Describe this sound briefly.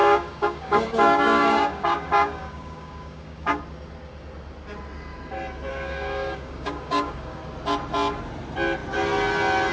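Semi-truck air horns blowing in a long series of short and longer blasts, several pitches sounding together like a chord.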